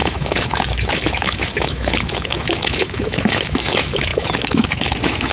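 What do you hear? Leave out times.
Irregular crackling and rustling of handling: a wire-mesh fish trap being moved and reached into, on a bed of dry reeds.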